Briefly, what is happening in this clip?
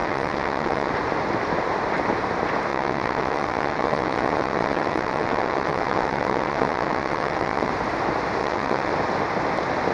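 Heavy rain falling on a street, a dense, steady hiss.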